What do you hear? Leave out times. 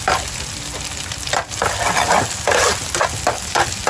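Chopped chilies, garlic and shallots sizzling in hot oil with scrambled egg in a frying pan, while a metal spatula stirs and scrapes against the pan in quick repeated strokes.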